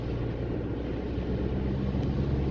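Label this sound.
car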